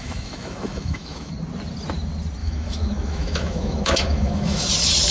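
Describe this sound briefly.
Crickets and other insects chirring steadily over a low outdoor rumble.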